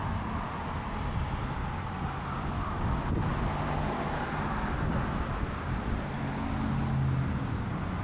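A vehicle engine running steadily with a low rumble, with a single knock about three seconds in.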